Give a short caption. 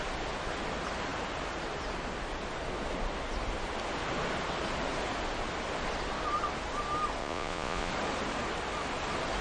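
Ocean surf washing onto a beach: a continuous hiss of breaking waves that swells and eases slowly.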